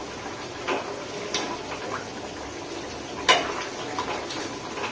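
Metal spatula tapping and scraping against a steel kadai as fish curry is stirred: a few light, separate clinks, the loudest about three and a half seconds in.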